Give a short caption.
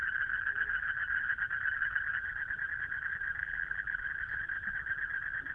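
A steady, unbroken chorus of night-calling animals, a dense high buzzing drone held at one pitch throughout.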